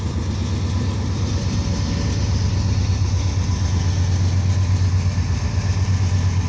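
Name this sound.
freight train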